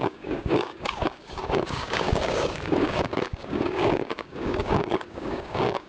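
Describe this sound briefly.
Close-miked biting and chewing of powdery shaved ice: a dense, continuous run of crunches and crackles as mouthful after mouthful is bitten.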